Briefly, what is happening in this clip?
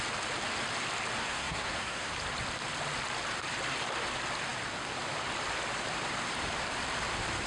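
Small, low-tide ripples lapping and washing over a wet sandy beach, a steady soft hiss of water.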